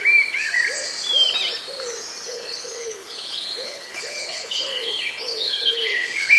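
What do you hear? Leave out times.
Several songbirds singing at once in a forest dawn-chorus mix, with overlapping high, quick warbling phrases.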